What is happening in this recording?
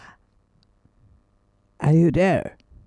Soundscapes > Other
Whre you are- VOICE
For free. Thank you so much!
human, english, question, talk, heart, female, voice, vocal, woman, girl, speak